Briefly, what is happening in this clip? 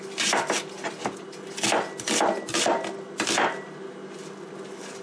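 Kitchen knife chopping an onion on a cutting board.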